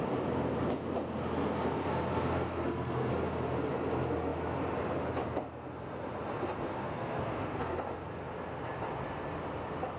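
JR Kyushu KiHa 125 single-car diesel railcar departing, its diesel engine running with a steady low hum under the noise of the moving train as it passes close by. The sound drops off about five seconds in as the railcar draws away.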